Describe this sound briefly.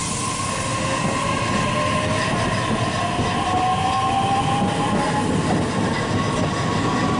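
JR East E131-series electric train pulling out of the station.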